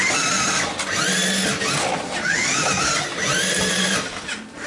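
Small electric motor of a toy remote-control car whining in about five short bursts, each rising in pitch as the car speeds up.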